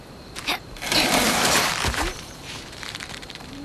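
Foley rustling of leaves and brush: a short tick, then about a second of loud rustling, then fainter crackling rustle.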